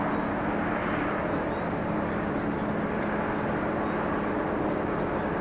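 Distant DD51 diesel-hydraulic locomotive's twin V12 diesel engines running steadily under load as it hauls a long freight train up the grade, a low, even drone.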